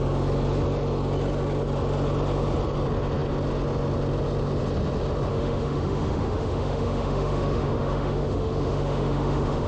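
Riding lawn mower's small engine running steadily as the mower is driven, at an even pitch with no revving.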